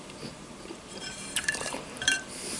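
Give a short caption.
Close-miked mouth sounds of a man chewing crispy bacon: small wet smacks, clicks and light crunches.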